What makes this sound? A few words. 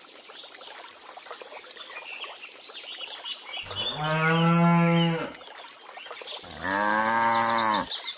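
cow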